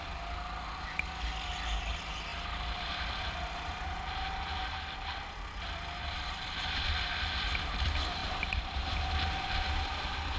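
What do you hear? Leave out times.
Sodi rental go-kart's small engine running under load.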